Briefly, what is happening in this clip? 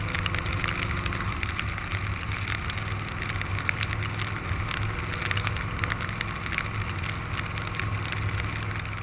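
Classic motorcycle engine running steadily at cruising speed on a wet road, with a hiss of rain and tyre spray and many small ticks of raindrops hitting the camera.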